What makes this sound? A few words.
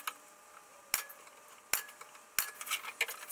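power tool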